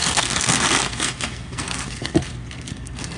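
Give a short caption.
Packaging crinkling and rustling as it is handled and pulled off.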